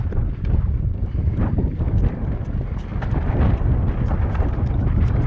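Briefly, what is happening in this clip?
Wind rumbling on the microphone of a camera riding along on an electric mountain bike, with scattered knocks and rattles from the bike going over rough ground.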